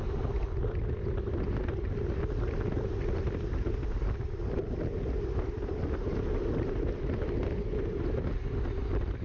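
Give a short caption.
Wind rushing over the microphone of a camera on a bicycle racing at speed: a loud, steady rumble and rush.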